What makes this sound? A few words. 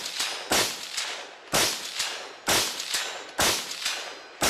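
rifle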